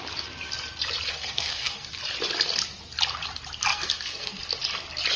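A steady stream of water poured from a large metal kettle splashing into a plastic basin already holding water.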